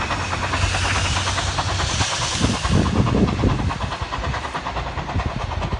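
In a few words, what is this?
steam train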